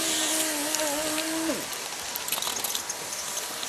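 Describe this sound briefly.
A steady motor hum.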